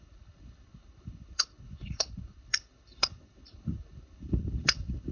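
Chewing gum being popped and snapped in the mouth: about six sharp crackling pops at irregular intervals, over a low rumble.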